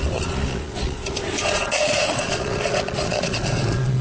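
A screwdriver tip scraping sludge off the pleated metal mesh screen of a reusable K&P oil filter, in a cluster of short scratchy strokes around the middle, the loudest near two seconds in. A steady low hum runs underneath.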